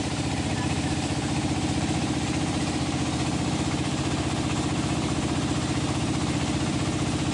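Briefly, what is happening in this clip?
Engine of a wooden river passenger boat running steadily under way, a low even drone that does not change.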